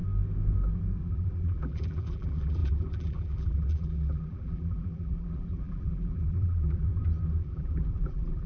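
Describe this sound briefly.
Off-road 4x4's engine running at low revs as the vehicle crawls over rough forest ground, heard from inside the cabin, with scattered knocks and rattles from the body and the track.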